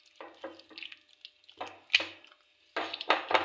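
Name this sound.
hand mixing food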